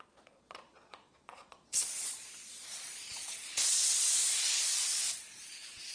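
Gravity-feed paint spray gun triggered without paint, blowing compressed air to dust off the panels. After a few light handling clicks, a softer hiss starts about one and a half seconds in. Two loud hissing blasts of about a second and a half each follow, the second starting near the end.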